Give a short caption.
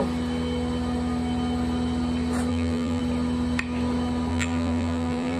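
Steady electric motor hum, with a few sharp knocks of a carpenter's hand tools on a timber beam.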